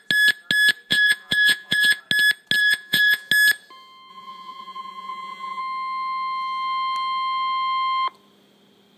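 Weather alert radio beeping rapidly, about three short high beeps a second for four seconds, then the NOAA Weather Radio 1050 Hz warning alarm tone: one steady tone that grows louder for about four seconds and cuts off suddenly, signalling a flash flood warning to follow. A faint low hum remains after it.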